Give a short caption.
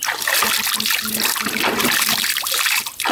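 River water splashing and trickling in irregular bursts as a person scoops it with his hands and washes his hands and feet.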